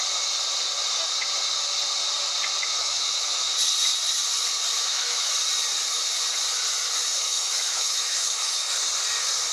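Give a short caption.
Vertical band saw cutting lengthwise through a mahogany log: a loud, steady high-pitched hiss of the blade running through the wood.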